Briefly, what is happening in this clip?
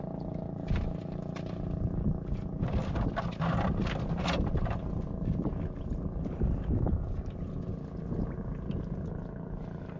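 A steady droning engine holding one constant pitch, with scattered knocks and taps over it.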